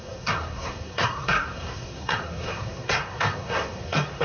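Metal spatulas striking a large steel tawa griddle in the rhythmic clanging of katakat chopping. The strikes ring, come about two a second and often fall in quick pairs.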